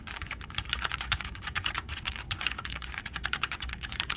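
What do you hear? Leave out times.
Typing on a GMMK Compact 60% mechanical keyboard fitted with Kailh Pro Purple tactile switches: a fast, continuous patter of keystrokes.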